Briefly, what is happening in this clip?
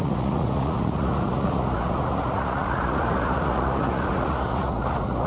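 Motorcycle riding at road speed, recorded on the rider: a steady wind rush over the engine's hum.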